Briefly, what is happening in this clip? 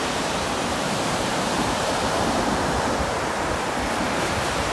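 Ocean surf washing up a sandy beach.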